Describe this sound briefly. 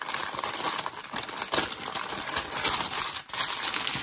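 Parcel packaging crinkling and rustling as it is handled and unwrapped, in irregular bursts with short pauses.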